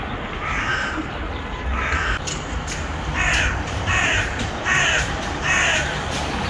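A crow cawing, seven calls about a second apart over faint street background noise.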